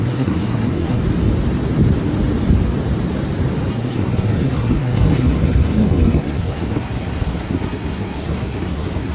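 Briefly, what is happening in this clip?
Steady rumble of wind on the microphone over vehicles running on the sand.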